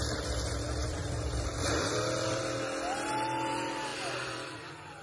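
Monster truck engine running under heavy throttle, revving up with a rising whine about one and a half seconds in, then easing off near the end.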